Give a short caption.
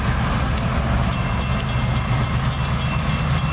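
Two EMD diesel freight locomotives, an MP15AC and a GP38-2, approaching with their engines running in a steady low drone as they pull a string of freight cars.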